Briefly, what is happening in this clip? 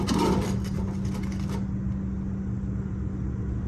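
Metal tongs clicking and scraping against the wire mesh basket of a deep fryer while lifting out fried fish fillets.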